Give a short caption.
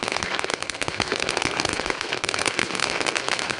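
Consumer ground fountain firework crackling as it sprays sparks.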